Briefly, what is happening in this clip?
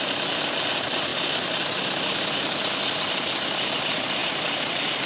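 A concrete mixer truck running while workers rake and spread wet concrete across a slab, with a steady scraping, gritty noise.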